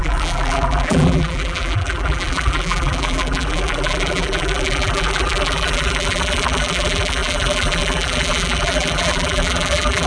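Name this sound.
car engine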